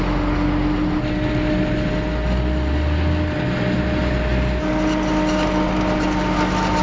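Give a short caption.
Diesel engines of a New Holland FR 8900 self-propelled forage harvester and an MB-trac tractor running steadily under load while chopping maize. The engine note jumps to a different steady pitch several times.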